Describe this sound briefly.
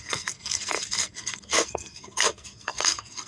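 Hands handling paper: a sheet of grid paper torn by hand in short crisp rips.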